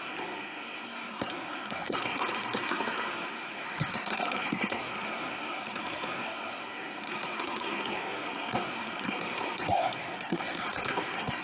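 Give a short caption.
Typing on a computer keyboard in short, irregular bursts of keystrokes, over a steady background hum.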